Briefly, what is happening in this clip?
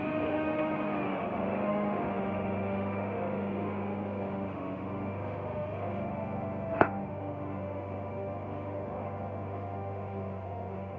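Walk-behind gas lawn mower engine running steadily while it is pushed across the grass.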